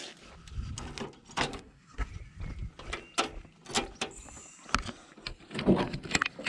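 Knocks and clatters of scrap being handled: a metal appliance and a plastic extension lead picked up and knocked against a wire mesh basket, irregular, loudest about five and a half seconds in.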